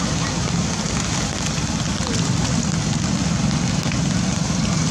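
Steady rain falling, with scattered sharp ticks of drops landing close by.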